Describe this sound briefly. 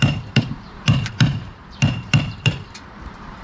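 Hammer tapping a chisel against the frame of a bus window.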